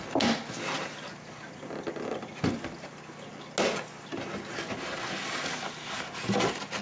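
Cardboard gift box being opened by hand, with a sharp snap about three and a half seconds in and then tissue paper rustling.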